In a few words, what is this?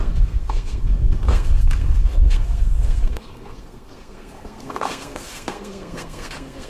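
tennis ball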